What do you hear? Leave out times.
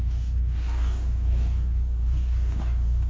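Snow brush sweeping and a plastic ice scraper scraping snow and ice off a car's side window and mirror in several strokes.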